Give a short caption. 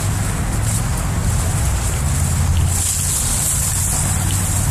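Steady low rumble of nearby road traffic.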